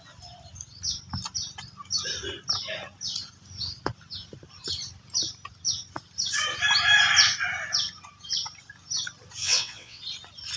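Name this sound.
rooster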